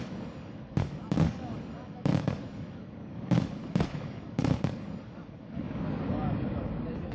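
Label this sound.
fireworks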